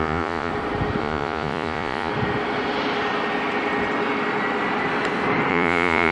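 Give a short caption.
Twin-engine Airbus A320-family jet airliner on final approach, its engines whining as it flies in and passes.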